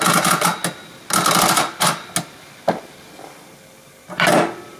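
Triumphator KA mechanical adding machine: two rapid runs of ratcheting clicks as the input levers are pulled down through the digits, then a few single clicks. A louder clunk comes just after four seconds in as the large button is pressed to clear the input.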